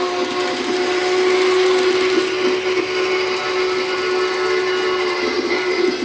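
Large-scale model steam locomotive running along its overhead track. It gives a steady, even-pitched whine over a hiss of wheels on rail, with a brief dip near the end.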